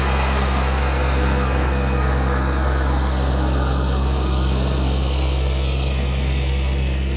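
Mahindra eMax compact tractor's diesel engine running steadily under load as the tractor drives off with a full loader bucket of dirt. Its higher sounds fade from about halfway through as it moves away, while the low engine note stays strong.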